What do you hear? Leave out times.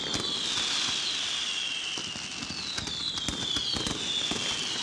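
Fireworks display.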